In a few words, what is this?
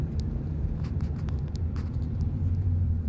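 car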